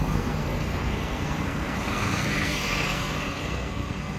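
Road traffic: a car engine running close by with a steady low hum, and a rush of engine and tyre noise that swells about halfway through and fades as a vehicle passes.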